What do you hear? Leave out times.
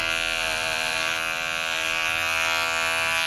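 Electric hair clippers with a guard attachment buzzing steadily as they cut very short hair at the back and side of the head, the pitch wavering slightly as the blades move through the hair.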